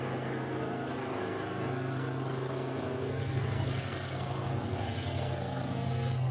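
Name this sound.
propeller aircraft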